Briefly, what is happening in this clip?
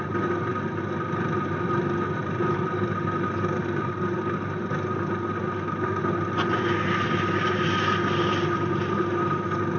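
Motor-driven potter's wheel running with a steady hum and constant pitch.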